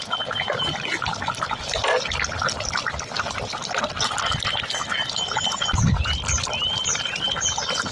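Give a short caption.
Thick meat-and-vegetable stew bubbling in a güveç pot over wood embers.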